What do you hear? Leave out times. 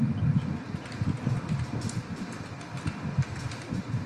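Computer keyboard typing: irregular key clicks over a low, uneven background rumble.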